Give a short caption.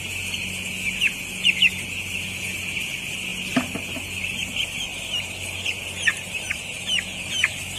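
A flock of nine-day-old broiler chicks peeping without pause, many short high chirps overlapping, over a steady low hum.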